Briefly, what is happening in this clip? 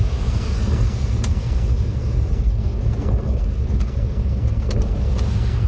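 Engine and tyre noise of a small truck heard from inside its cab while driving: a steady low rumble.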